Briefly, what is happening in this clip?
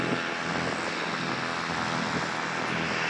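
Rolls-Royce BR710 turbofan engines of a Bombardier Global 5000 business jet taxiing at low power: a steady jet whine and hiss.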